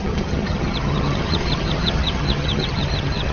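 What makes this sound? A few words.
bees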